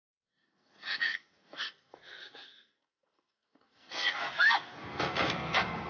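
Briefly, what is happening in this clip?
A woman's short, sharp gasps: three quick ones after a silence.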